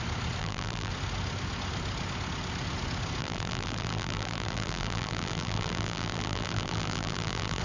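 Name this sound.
tractor engine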